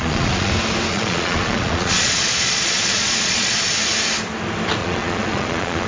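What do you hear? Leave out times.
Compressed air venting from a standing electric train.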